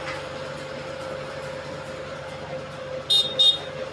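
Street sound with a steady hum and, a little over three seconds in, two short, shrill toots in quick succession.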